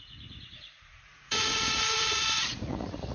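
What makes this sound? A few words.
drill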